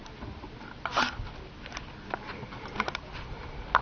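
Scattered light clicks and knocks as a corrugated plastic RV sewer hose and its fitting are handled, with a brief louder scrape about a second in and a sharp click near the end.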